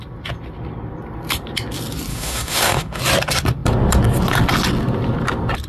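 Die-cast toy car's blister pack torn open by hand: cardboard backing ripping and the plastic bubble crackling. A couple of sharp clicks about a second in, a louder tear around two and a half seconds in, then a quick run of snaps and crackles.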